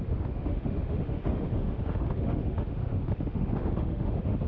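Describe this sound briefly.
Steady wind buffeting the microphone of a camera riding on a moving motorcycle, a loud rushing noise heaviest in the low end.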